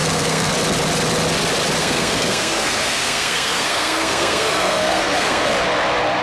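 Drag race cars running at wide-open throttle down the strip: a loud, steady engine blare.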